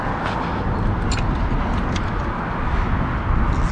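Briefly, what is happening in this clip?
Steady road traffic noise from cars on the highway bridge alongside, with wind rumbling on the microphone. A few light clicks are scattered through it.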